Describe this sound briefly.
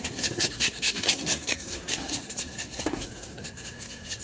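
A small dog panting rapidly, in quick short breaths.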